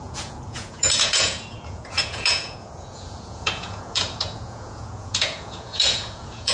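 Sharp metal clicks and clinks, about nine at irregular intervals, of hand tools being handled against metal engine parts, a steel vernier caliper being brought up and set in place among them.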